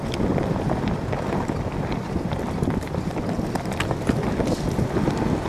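Jeep driving over a rocky off-road trail: a steady low rumble with irregular clacks and knocks of rocks under the tyres.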